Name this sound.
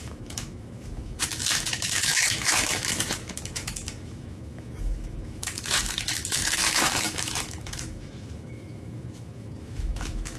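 card pack wrapper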